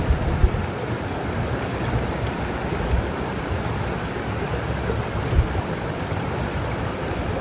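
Shallow creek water rushing steadily over a stony riffle, with a few brief low bumps on the microphone.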